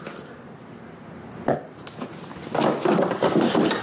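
Tabletop handling noises: one sharp knock about one and a half seconds in, then a second and a half of clatter and rustling as a kitchen knife in its plastic sleeve is picked up out of the packaging.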